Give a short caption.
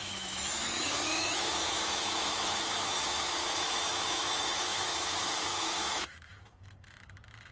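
Power drill with a gold twist bit drilling out a corroded screw in a bus marker-light housing.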